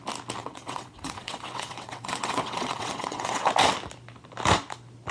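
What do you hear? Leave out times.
Plastic packaging bag crinkling and rustling as hands work it open.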